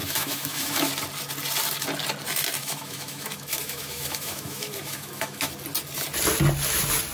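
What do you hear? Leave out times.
Hands unboxing a cardboard parcel and unwrapping bubble wrap from a boxed Nendoroid figure: scattered rustling, crinkling and light tapping of cardboard and plastic, with a few sharper knocks along the way.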